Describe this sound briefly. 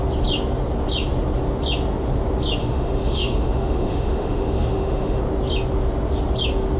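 A bird calling over and over.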